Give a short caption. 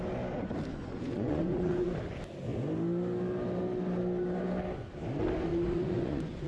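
Yamaha WaveRunner jetski engine revving up and easing off several times as the throttle is worked at speed.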